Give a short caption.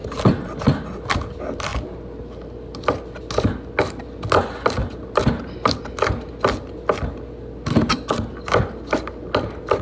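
Chef's knife chopping fresh garlic cloves on a wooden cutting board.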